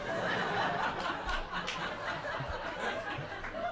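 Audience laughing together in a club room: many people laughing and chuckling at once, holding steady through the pause before the next joke.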